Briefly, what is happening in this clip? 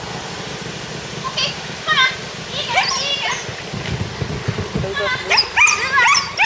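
A dog barks and yips in short high-pitched calls during an agility run.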